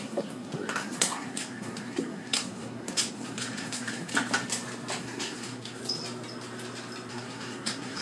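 Scattered light clicks, taps and scuffs of a kitten and a dog playing on a woven rug and tile floor, over a steady low hum.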